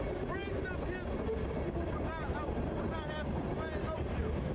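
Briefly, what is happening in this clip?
Indistinct men's voices talking over a steady low rumble that never lets up.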